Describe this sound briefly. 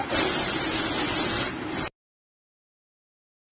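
Gas hissing through a filling nozzle into a toy balloon: a click.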